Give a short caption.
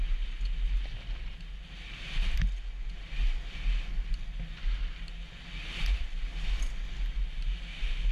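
Downhill mountain bike riding fast over a dirt trail: tyres on dirt and the bike rattling, under heavy wind buffeting on the microphone.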